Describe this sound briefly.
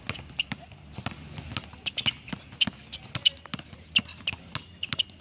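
A basketball dribbled fast and hard on a hard court.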